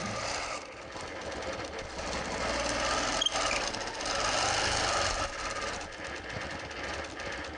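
Longarm quilting machine running and stitching steadily as its hopping foot is guided along an acrylic ruler, with a single sharp click about three seconds in. The machine stops near the end.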